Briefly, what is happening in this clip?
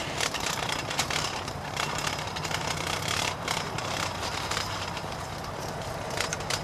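A vehicle engine running with a steady low hum, under scattered light clicks from footsteps and handling.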